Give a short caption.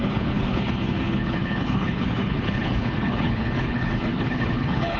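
NJ Transit ALP-46A electric locomotive running alongside, a loud steady hum and whine from its blowers and electrical equipment.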